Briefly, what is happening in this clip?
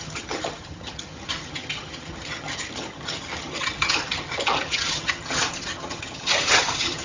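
Scissors cutting into a cardboard box.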